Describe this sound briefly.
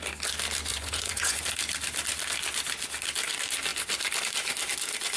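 Small plastic zip bag crinkling as it is rubbed and kneaded between the fingers to mix pigment powder, gum arabic and water into paint: a fast, continuous run of crisp ticks.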